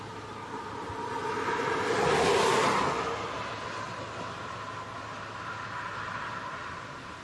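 A vehicle passing by, growing louder to a peak about two seconds in, then fading away.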